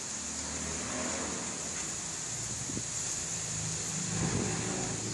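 Steady hiss of a storm, with a low rumble underneath that builds and is loudest about four and a half seconds in.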